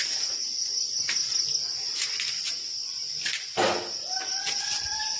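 Steady high-pitched drone of crickets or other insects. There is a sharp thump about three and a half seconds in, followed by a long, slightly rising whistled note.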